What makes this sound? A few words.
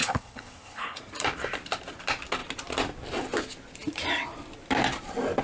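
ink pad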